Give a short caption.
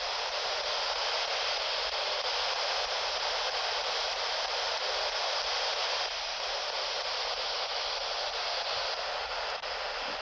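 P-SB11 spirit box sweeping through radio stations, giving a loud, steady hiss of static.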